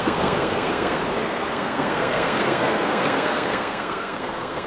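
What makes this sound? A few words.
ocean waves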